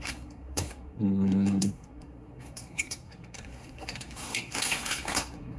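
Cardboard box and packing being handled on a table: scattered clicks and taps, a brief hummed "mm" a little after a second in, then a louder bout of rustling and knocking near the end.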